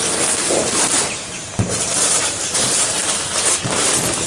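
Plastic packaging of bagged cloth dish towels rustling and crinkling lightly in a few short bursts as the packages are handled one by one.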